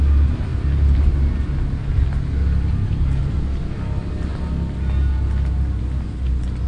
amsterdam, keizersgracht, morning bells
walking in the morning time along the keizergracht channel in the direction of the church morning bells
international city scapes - social ambiences and topographic field recordings
Amsterdam, The Netherlands